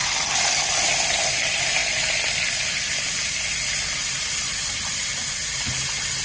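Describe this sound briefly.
Water from a salon shampoo-bowl shower head running steadily over wet hair into the basin as the hair is rinsed.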